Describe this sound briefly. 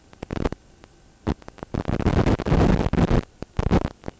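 Steady static hiss from an analog FPV video downlink, broken by many loud bursts of static as the video signal from the racing quad breaks up. A faint wavering tone runs under the hiss.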